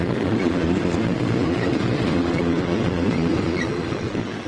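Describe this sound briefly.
Double-stack intermodal container train's well cars rolling past, a steady rumble of steel wheels on rail with a clickety-clack.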